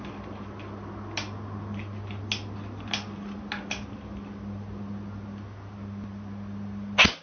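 CYMA MP5 airsoft electric gun firing: several sharp snaps about a second apart, then a louder one near the end.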